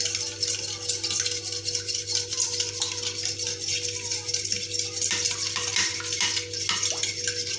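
Metal fork beating egg and milk in a ceramic bowl: quick, continuous clinking and scraping of the fork against the bowl, with a few louder clinks about four and a half to six and a half seconds in. A steady low hum runs underneath.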